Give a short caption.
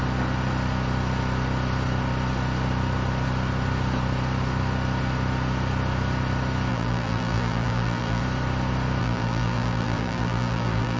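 A small engine running steadily at a constant speed.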